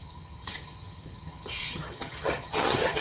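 Breathing through a half-face respirator as it is pulled on: quiet at first, then several short, sharp puffs of air through the mask in the second half.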